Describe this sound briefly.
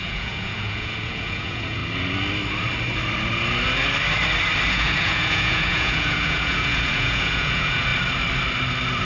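Sport motorcycles riding in a group: engines running over a steady low rumble of wind on the microphone.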